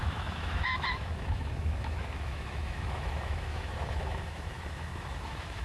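Steady low rumble of wind on the microphone, with a short pitched double tone about a second in.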